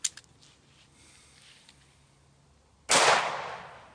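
A single pistol shot from a Yugoslav Tokarev firing 7.62x25 mm, about three seconds in, with its echo trailing off over most of a second. A short click comes about a quarter second in.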